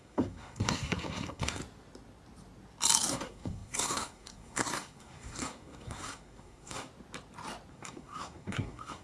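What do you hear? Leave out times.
Someone biting into and chewing ketchup-flavoured potato chips: runs of sharp crunches.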